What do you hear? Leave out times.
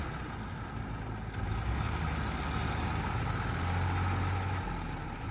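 Diesel engines of a farm tractor and a JCB backhoe loader running hard together, the engine note swelling and easing several times as they are revved to free the tractor and its loaded trailer stuck in mud.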